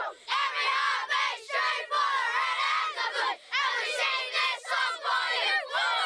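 A group of young boys shouting a chant together in unison, in loud phrases broken by brief pauses.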